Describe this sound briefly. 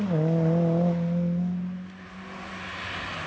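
Renault Clio 3 RS rally car's 2.0-litre four-cylinder engine driven hard through bends, its note rising under acceleration and dropping on lifts and downshifts, over and over. The loudness jumps between passes.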